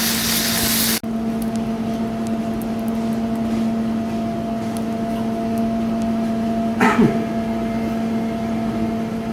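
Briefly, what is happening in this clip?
Sea bream fillets sizzling in a frying pan, with a wooden spatula scraping and shifting them in two louder spells.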